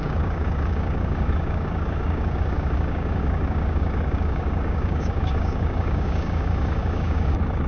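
Van's engine running with a steady low rumble, heard from inside the cab.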